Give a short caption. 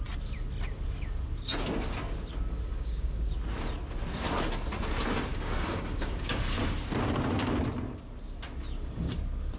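Scrap sheet-metal guttering and steel roofing being dragged off a load and dropped.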